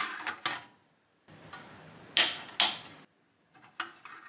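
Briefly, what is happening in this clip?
Small rocker switch under a Lelit Mara X espresso machine being pressed by hand, giving a series of clicks and handling noises against the machine's steel body.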